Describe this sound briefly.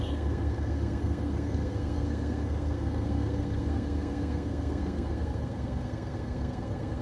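A car's steady low rumble heard from inside the cabin.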